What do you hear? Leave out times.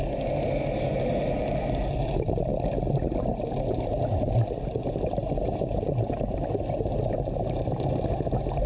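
Scuba diving heard underwater.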